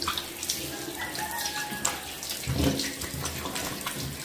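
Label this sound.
water tap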